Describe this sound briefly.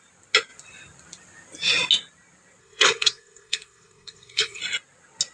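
Scattered faint clicks and light metallic taps of a steel spoon against steel kitchenware as a little more oil is added to an empty steel kadhai.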